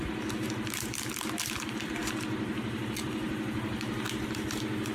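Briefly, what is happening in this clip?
Dry cinnamon bark pieces being placed by hand onto coarse salt and fish in a slow cooker pot, crackling and crunching in several spells. Under it runs a steady low mechanical hum.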